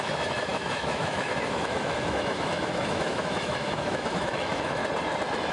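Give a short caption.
Freight train's hopper and open gondola wagons rolling past close by, steel wheels on the rails making a steady, loud clatter.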